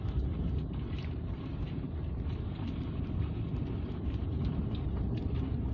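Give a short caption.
Car driving along a rough, narrow asphalt road, heard from inside the cabin: a steady low rumble of engine and tyres on the road surface, with a few faint ticks and rattles.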